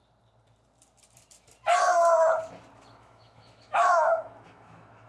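A dog barking twice, two loud, drawn-out barks about two seconds apart, the first a little longer than the second.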